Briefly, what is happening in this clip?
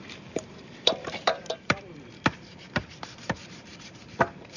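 Kitchen knife cutting through a raw pig's head over a steel basin.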